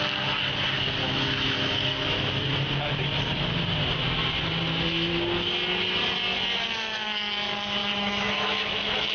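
Classic race car engines running hard as the cars lap the track. Among them are a V8 Ford Boss Mustang and a Holden Torana XU-1's 202 straight-six. One engine note climbs in pitch from about five and a half seconds in.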